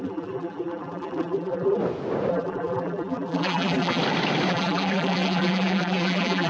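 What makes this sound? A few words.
machinery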